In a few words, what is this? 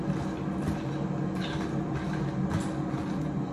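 ice stirring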